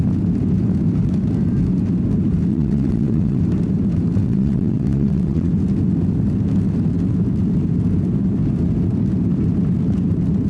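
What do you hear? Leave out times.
Steady low rumble of a Boeing 737-800 heard from inside its cabin while taxiing, its CFM56 engines at low power. It holds an even level throughout, without the rise of a takeoff run.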